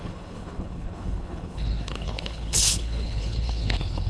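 Spinning reel being cranked on a fishing rod: faint repeated clicks over a thin steady whine, with one short hiss about three seconds in and a low rumble underneath.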